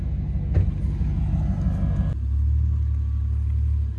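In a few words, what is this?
truck engine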